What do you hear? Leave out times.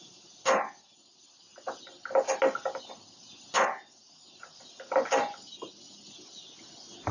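Irregular clicks, knocks and rattles of hands working a propane gas grill's control knobs and gas fittings, some in quick clusters, over a faint steady high hiss.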